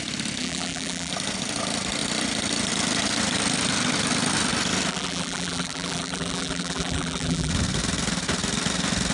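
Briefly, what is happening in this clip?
Saito FG-21 four-stroke gasoline engine of an RC Christen Eagle biplane running at low throttle while the model taxis on grass.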